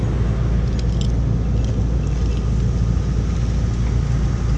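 Bus engine running with a steady low rumble.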